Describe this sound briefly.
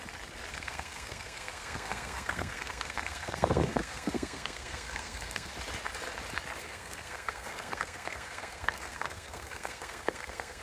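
Bicycle tyres rolling over a gravel and dirt track, a steady dense crackle.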